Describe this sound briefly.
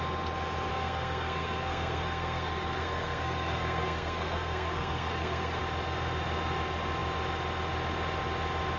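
Yanmar Tobiuo 28GZ boat's inboard diesel engine running steadily under way, heard from the helm cabin: a loud, even drone with a steady whine above it.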